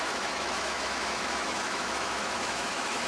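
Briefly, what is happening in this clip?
Steady street traffic noise with the low hum of bus engines running as buses move slowly along the road.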